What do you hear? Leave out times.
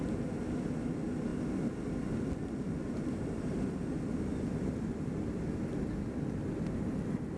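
Steady low roar of a Boeing 737-300's CFM56 jet engines at takeoff thrust, heard inside the cabin over the wing during lift-off and initial climb.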